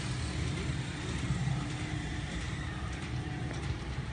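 Haitian XL200 rollover car wash machine running over a car, its rotating brushes scrubbing the body over a steady motor hum. A high hiss fades away over the first second.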